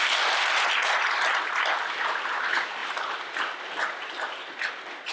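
Audience applauding, loudest at the start and dying away over about six seconds.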